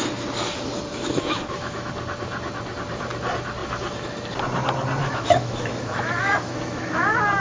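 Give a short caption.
Newborn Boxer puppy crying.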